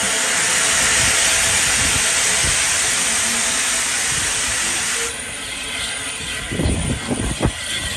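Steam locomotive letting off a steady hiss of steam that cuts off abruptly about four and a half seconds in. A few irregular low thumps follow near the end.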